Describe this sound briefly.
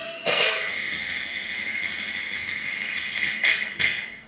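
Peking opera percussion accompanying a staged fight: metal cymbal and gong strikes over a steady metallic ring.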